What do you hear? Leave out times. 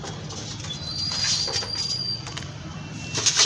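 Hands scraping and crumbling dry potting mix in a metal basin and pressing it into a plastic plant pot.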